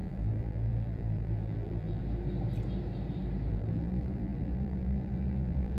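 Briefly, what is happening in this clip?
Motor vehicle engines idling in stopped road traffic, heard from inside a car.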